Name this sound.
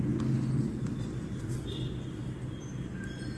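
rumble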